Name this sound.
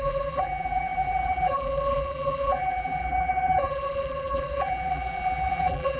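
crossing alarm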